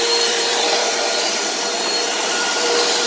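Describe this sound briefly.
Vacuum cleaner running with a steady whine over a rush of air, its nozzle sucking dust out of a clogged refrigerator heat exchanger.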